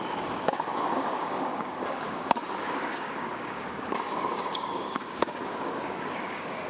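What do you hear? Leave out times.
Tennis rally.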